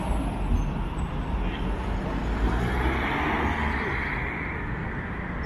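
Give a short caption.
Steady street traffic noise.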